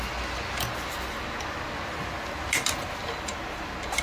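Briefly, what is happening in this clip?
Small metal wrench clicking against a bowden-tube coupler on a 3D printer extruder as the coupler is unscrewed: a few light clicks.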